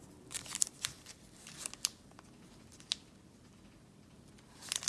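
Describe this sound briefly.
Hard plastic graded-card slabs clicking and scraping against each other as they are picked up off a stack and handled.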